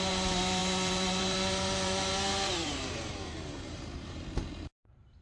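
Two-stroke chainsaw revved suddenly to full throttle and held steady for a couple of seconds, then released so its pitch falls as the engine winds down. A sharp knock comes near the end.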